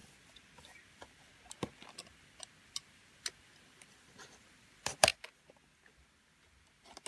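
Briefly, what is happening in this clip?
A small cardboard figure box being handled and opened, with scattered taps and clicks.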